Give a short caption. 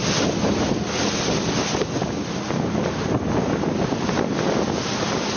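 A motor boat under way: a steady low engine hum under the rush of water.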